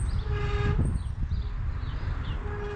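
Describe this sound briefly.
Steady low rumble of wind buffeting the microphone.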